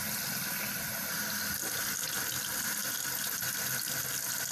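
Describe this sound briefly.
Bathroom sink tap turned on and running steadily, water pouring into the basin, with splashing as water is cupped to the face.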